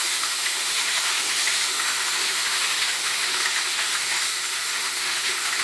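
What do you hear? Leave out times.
Battered chicken pieces deep-frying in hot oil, a steady, continuous sizzling hiss.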